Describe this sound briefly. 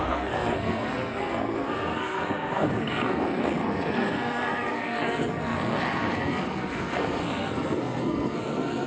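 Thunder Tiger Raptor 90 radio-controlled helicopter in flight, its glow-fuel (nitro) engine and rotor whining without a break, the pitch sliding up and down again and again as it manoeuvres and passes by.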